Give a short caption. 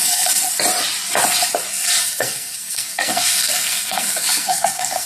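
Sliced onions and ginger-garlic paste sizzling in oil in a frying pan while a wooden slotted spatula stirs and scrapes them, with frequent light knocks of the spatula against the pan.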